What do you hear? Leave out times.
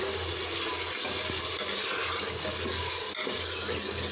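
Unboiled chickpeas being stirred with a metal ladle into masala frying in oil in a pressure cooker: a steady sizzle with the ladle scraping and ticking against the pot, over a low steady hum.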